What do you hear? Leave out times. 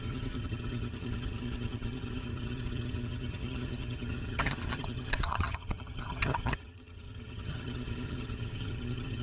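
Motorcycle engine idling steadily.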